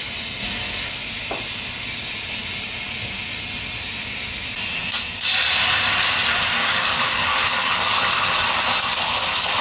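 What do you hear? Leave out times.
Beaten egg sizzling in a hot oiled tamagoyaki pan.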